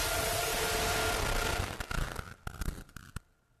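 Loud noisy hiss with a low rumble that breaks up about two seconds in into scattered sharp crackles and pops, which die away soon after.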